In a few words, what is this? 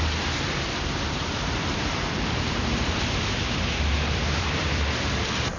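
street ambience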